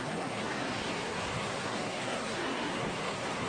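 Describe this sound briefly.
Tsunami floodwater surging through a town street, a loud, steady rush of water carrying debris, with a few faint cracks along the way.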